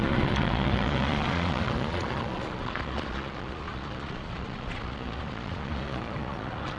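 A car driving slowly past at low speed, its engine and tyre noise fading as it moves away.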